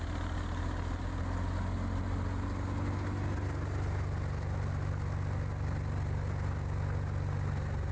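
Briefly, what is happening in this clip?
Massey Ferguson 240 tractor's three-cylinder diesel running steadily under load, belt-driving a wheat thresher that adds a continuous rushing rattle.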